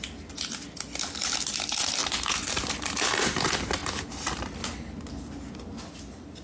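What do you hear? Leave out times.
A Panini Mosaic football card pack's foil wrapper being torn open and crinkled by hand.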